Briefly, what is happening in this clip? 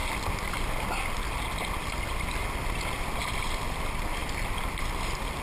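Sea kayak being paddled: paddle blades dipping into the sea and water washing along the hull, with a steady low rumble underneath.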